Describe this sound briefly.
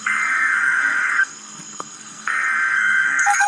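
Emergency Alert System tones for a tornado warning.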